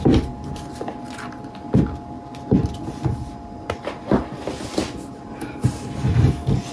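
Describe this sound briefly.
Plastic clicks and knocks from a DJI Osmo Mobile 3 smartphone gimbal being handled, its folding arm and clamp swung into place. The knocks are scattered and irregular.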